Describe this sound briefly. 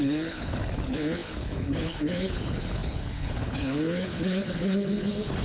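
Small two-stroke dirt bike engine, a Yamaha YZ85, revving hard.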